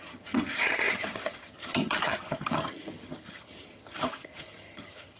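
Paper and cardboard handling: a paper manual sleeve slid and lifted out of a cardboard product box. There is a sharp tick just under half a second in, short rustles around a half and one and a half seconds in, and a smaller one later.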